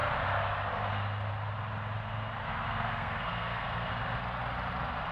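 Street traffic: cars and motorbikes running past, a steady noise with a low engine hum that swells briefly about one and a half seconds in.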